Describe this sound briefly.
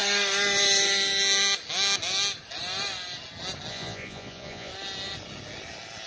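KTM 65, a small two-stroke motocross bike, revving high with its engine note rising and falling.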